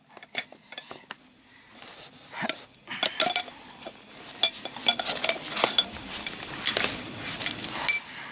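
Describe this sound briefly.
Hammer blows on a cold chisel driven against the rear wheel bearing of a Suzuki Palette 4WD axle shaft: sharp metallic clinks at uneven intervals, the shock knocking the bearing loose from the shaft.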